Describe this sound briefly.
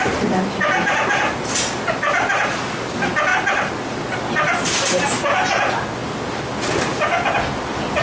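Kakariki (red-fronted parakeets) calling.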